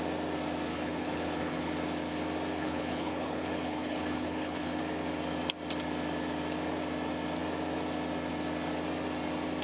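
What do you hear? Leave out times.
Kubota BX23S compact tractor's three-cylinder diesel engine running at a steady speed while the loader and grapple work.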